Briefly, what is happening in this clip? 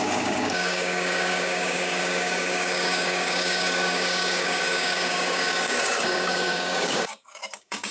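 Drill press running as a twist bit drills a 7 mm hole through a steel plate.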